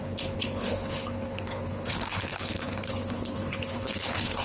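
Small clear plastic bag crinkling and rustling as it is opened and handled, starting about two seconds in, after a couple of faint clicks.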